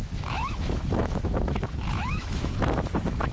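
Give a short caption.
Strong wind buffeting the microphone and choppy water splashing around a fishing kayak being paddled at sea.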